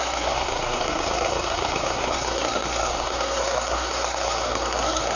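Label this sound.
reciprocating saw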